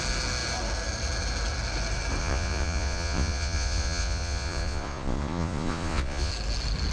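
Big-game trolling reel's drag whining as a hooked marlin pulls line off: a steady high-pitched whine that falters about four and a half seconds in and then picks up again. Underneath is the low rumble of the boat's engines and wind.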